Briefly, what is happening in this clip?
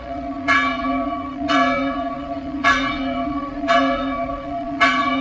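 A large bronze church bell, cast by the Silesian Bell Foundry in 1948, tolling.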